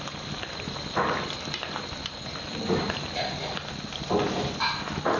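Pork, tomato and tofu stew simmering in a wok over a wood fire and being stirred with chopsticks: a steady hiss with several short scrapes and knocks. Two steady high tones ring throughout.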